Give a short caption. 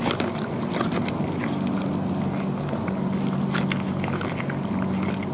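A dog chewing and gnawing a piece of raw green tripe.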